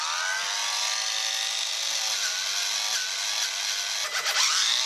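Cordless grinder running with its disc pressed into the fiberglass keel, grinding away old filler at the weeping hull-keel joint. Its high whine starts abruptly at full speed, and its pitch sags a few times as the disc bites and then picks up again.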